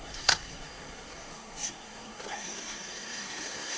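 Steady rush of high river water with some wind, broken by a few sharp clicks: the loudest about half a second in and two close together near the end.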